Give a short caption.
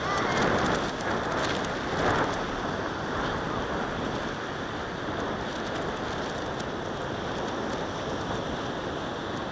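Wind buffeting the microphone of a kite-borne camera.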